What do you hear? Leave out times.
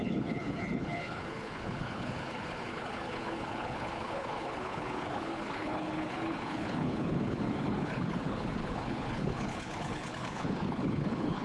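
Tractor engine running as it pulls a parade float past.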